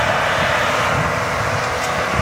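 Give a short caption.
A police SUV driving up the street and pulling in, giving a steady engine and tyre noise.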